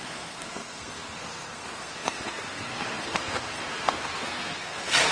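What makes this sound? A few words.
wind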